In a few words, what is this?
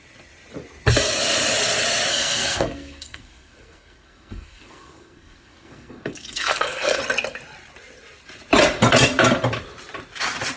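water tap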